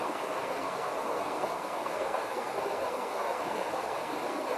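Shallow river water flowing steadily.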